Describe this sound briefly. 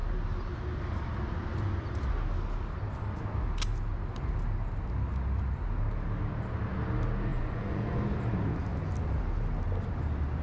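A vehicle engine idling steadily, a continuous low rumble.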